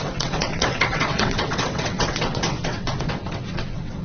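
Scattered clapping from a few people in the room: quick, irregular claps that thin out near the end, over a steady low hum.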